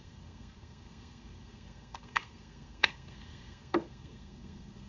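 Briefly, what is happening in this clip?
Metal putty knife dragged flat across a painted wooden drawer front.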